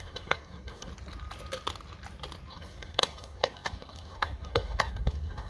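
A dog biting and chewing a raw salmon head, with irregular sharp cracks and crunches as its teeth work the fish's head. A low rumble rises near the end.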